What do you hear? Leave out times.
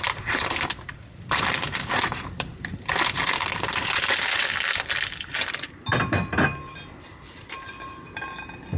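Cooking and table handling sounds: a string of separate clinks and knocks of pots, lids, utensils and dishes.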